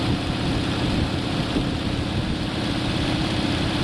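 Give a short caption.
Vehicle engine running at road speed, with heavy wind and road noise on the onboard microphone, steady throughout.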